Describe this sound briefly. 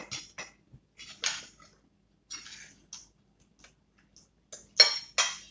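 Spoon and cutlery clinking and knocking against ceramic bowls and plates during a meal: scattered sharp clicks.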